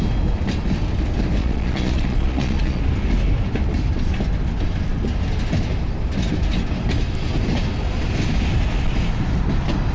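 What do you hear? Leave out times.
Freight cars of a CSX mixed freight train rolling past, a steady heavy rumble with the steel wheels clicking irregularly on the rails.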